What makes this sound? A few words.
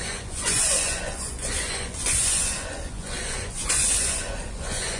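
breathing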